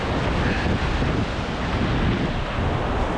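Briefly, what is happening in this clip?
Surf washing and breaking over a rock ledge, a steady rushing noise, with wind buffeting the microphone.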